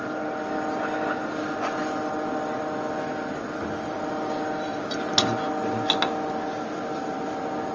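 Steady multi-tone electrical hum of lab equipment. A few light, sharp clicks come a little past halfway, as glass slides and clips of a small handmade dye-sensitized solar cell are handled on a tiled bench.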